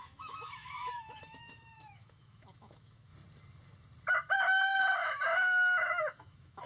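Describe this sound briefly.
Backyard chicken flock calling and clucking.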